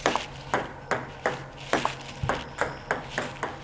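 Table tennis ball clicking in quick succession off the table and the bat as forehand drop shots are played, about two or three light, sharp clicks a second.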